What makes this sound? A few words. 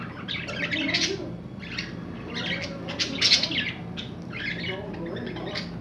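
budgie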